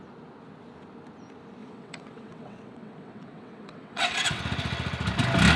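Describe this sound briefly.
A few light clicks.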